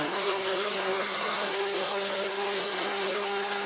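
Powerful KitchenAid countertop blender running at speed, blending bananas into kale and water. Its pitch steps up a moment in as the motor reaches full speed, then holds a steady hum.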